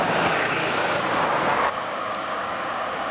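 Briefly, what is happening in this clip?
Scania R-series truck's V8 engine running through a loud exhaust pipe as the truck passes and pulls away.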